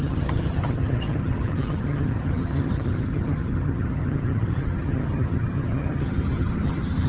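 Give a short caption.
Steady low rumble of city traffic.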